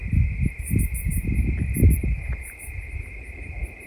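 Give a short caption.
Crickets and other night insects chirring steadily, with a low, irregular rumble that swells and fades underneath.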